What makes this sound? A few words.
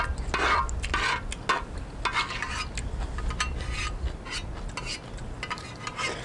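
cutlery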